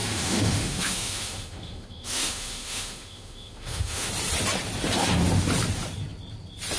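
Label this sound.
plastic bag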